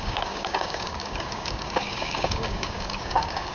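Mountain bike ridden along a dirt trail: a steady low rumble with scattered sharp clicks and rattles from the bike over bumps.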